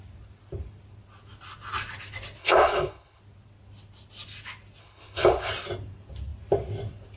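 Kitchen knife slicing a red bell pepper on a wooden chopping board: a few sharp knocks of the blade on the board, the loudest about two and a half seconds in, with softer cutting sounds between them.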